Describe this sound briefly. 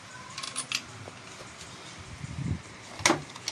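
Scattered metal clinks and taps of engine parts being handled and fitted on a bare Nissan MR18 engine block.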